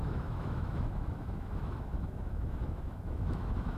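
Strong easterly wind buffeting the microphone: a loud, low rumble that wavers with the gusts.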